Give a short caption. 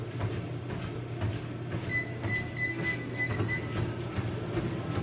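Life Fitness treadmill running: a steady motor hum and belt noise.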